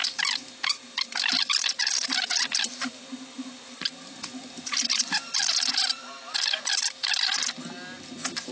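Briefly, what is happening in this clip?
Irregular bursts of rustling and crinkling from small plastic component bags and paper packaging being handled, over a faint steady hum.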